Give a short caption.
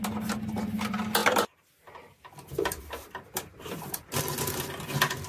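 Clicks and light metallic rattles from a nut driver working the flame sensor's screw loose inside a furnace burner section, over a steady hum.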